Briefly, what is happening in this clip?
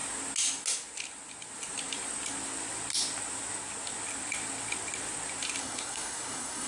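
Silicone bubbles of a Simple Dimple fidget toy being pressed with the thumbs, giving sharp pops at irregular intervals, about seven loud ones among many fainter clicks.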